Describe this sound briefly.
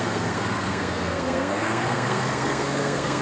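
1999 Arctic Cat Thundercat 1000's three-cylinder two-stroke engine revved up and down several times, spinning the track with the sled up on a lift.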